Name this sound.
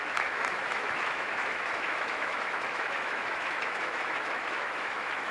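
applause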